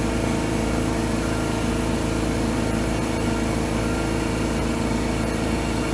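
Steady motor hum: a low drone with several fixed tones, unchanging, from a machine running in the workshop.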